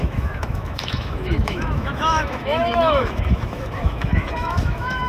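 One sharp crack of a baseball bat hitting a pitched ball, about half a second in, followed by spectators shouting.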